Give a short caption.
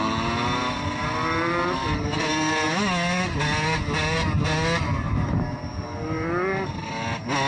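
Dirt bike engines under hard throttle, heard from on board one of the bikes. The pitch climbs steeply and drops back at each gear change, over and over.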